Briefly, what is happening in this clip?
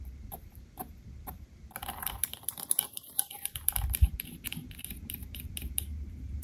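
Tiny wire whisk clicking and scraping against a small toy mixing bowl as miniature batter is whisked.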